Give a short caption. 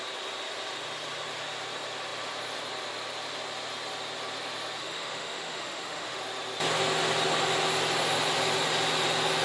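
Slipform concrete curb machine running steadily, a constant motor drone with a low hum.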